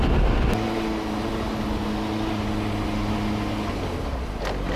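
Wind and road rush from a moving motorcycle cut off abruptly under a second in, leaving a motorcycle engine idling with a steady hum.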